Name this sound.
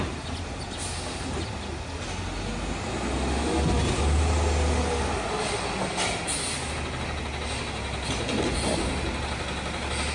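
garbage truck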